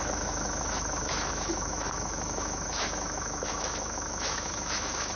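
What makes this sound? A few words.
cicada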